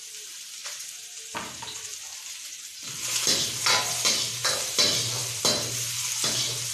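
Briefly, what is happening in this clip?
Stir-frying in a wok: food sizzling in hot oil while a metal ladle scrapes and clanks against the wok in quick strokes.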